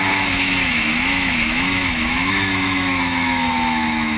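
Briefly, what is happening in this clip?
Triumph Daytona 675's three-cylinder engine running hard at racing speed, its pitch sweeping up and down and jumping in steps as the gears change, over a steady rush of wind on the camera.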